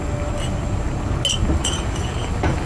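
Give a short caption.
Kitchen dishes and utensils clinking as ramyeon is prepared: a few sharp, ringing metal-and-glass clinks.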